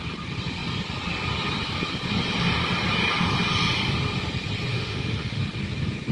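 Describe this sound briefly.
Airbus A320 jet engines running as the airliner rolls past on the runway: a low rumble with a steady high whine.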